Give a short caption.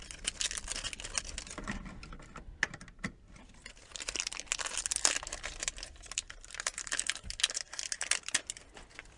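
AA batteries being pushed one by one into a trail camera's battery compartment: a run of small irregular plastic and metal clicks and rattles, with bouts of rustling handling.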